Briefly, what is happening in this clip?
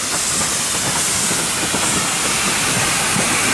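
Two Terrier A1X steam tank engines pass with steam hissing loudly.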